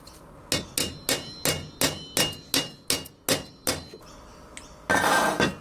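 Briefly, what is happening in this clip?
Steel tongue-and-groove pliers working a wire at the edge of a sandblasted steel tricycle mudguard.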